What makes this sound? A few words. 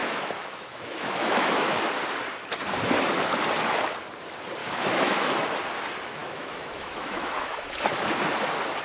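rushing noise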